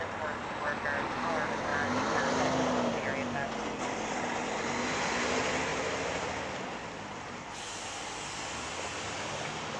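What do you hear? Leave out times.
Road traffic.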